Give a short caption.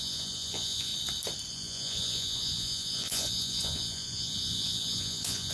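A steady, high chorus of night insects, crickets chirping in the forest. About ten sharp clicks and taps are scattered through it.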